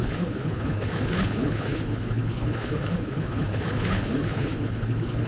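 Busy beach sound: a steady low engine drone over the sea, with surf and the murmur of many distant voices.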